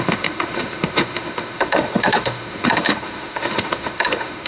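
Small palm ratchet clicking in short, irregular runs while a bolt in the plastic lower dash panel is worked loose.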